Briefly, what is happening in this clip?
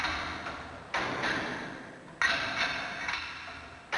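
Metal weights of an exercise machine clanking.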